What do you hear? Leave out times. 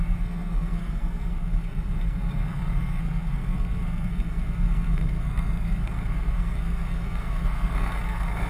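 Cessna 182 single-engine propeller plane's piston engine running steadily while the aircraft taxis, with wind and rolling noise.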